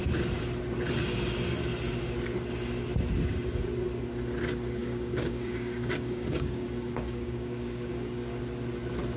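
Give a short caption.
Tailor's shears cutting through folded pattern paper, with scattered snips and paper rustles. A steady mechanical hum runs underneath.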